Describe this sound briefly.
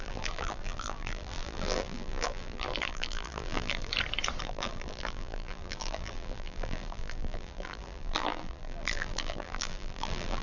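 Close-miked eating of sea snails in chili oil: wet chewing and mouth smacks, with many short, sharp clicks throughout.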